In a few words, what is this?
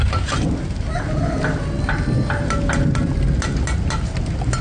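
metal clinks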